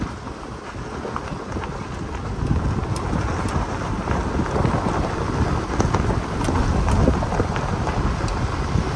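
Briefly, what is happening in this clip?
A vehicle driving slowly on a rough gravel forest road: tyres rolling over gravel and dirt with a low rumble, and wind buffeting the microphone.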